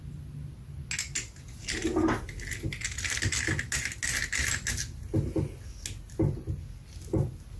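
Small metal faucet-adapter parts clicking and scraping as they are handled and screwed together: a brass threaded adapter and a chrome knurled quick-connect collar. There are irregular clicks, starting about half a second in.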